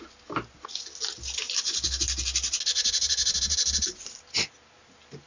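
Rapid back-and-forth scratching of 180-grit sandpaper rubbed on a small block of wood, lasting about three seconds. A few light handling clicks come before it and a single sharp knock just after it stops.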